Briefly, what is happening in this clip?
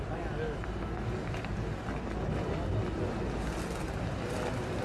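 Indistinct voices over a steady outdoor background noise, with wind on the microphone.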